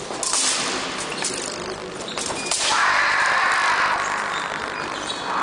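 Épée blades clashing and fencers' feet striking the piste during an attack that scores a touch. From about two and a half seconds in comes a long, loud, wavering sound, which returns near the end.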